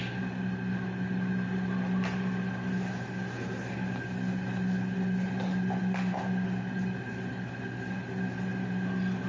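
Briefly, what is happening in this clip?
A steady low hum with a faint high whine. A scattering of light clicks and knocks runs through it.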